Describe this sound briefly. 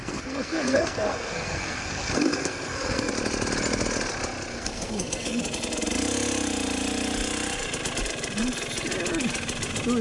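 Dirt bike engine running under load.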